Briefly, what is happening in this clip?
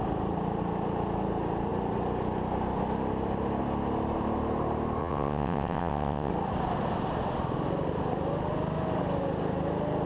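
Go-kart engine running hard, heard from onboard.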